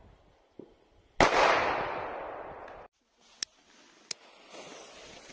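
A firecracker goes off with a single sharp bang about one and a half seconds in, its echo dying away over about a second and a half. After that come two sharp clicks of a torch lighter, then the lit fuse of the next small firecracker hisses and sputters near the end.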